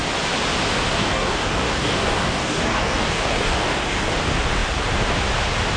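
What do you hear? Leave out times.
Hurricane-force eyewall wind blowing hard: a loud, unbroken rush with heavy low buffeting on the microphone.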